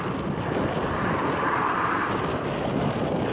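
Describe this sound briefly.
Twin jet engines of an Airbus A330 airliner at takeoff power as it lifts off and climbs away.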